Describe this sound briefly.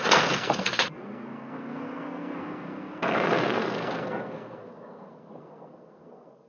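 Cars speeding on a gravel dirt road.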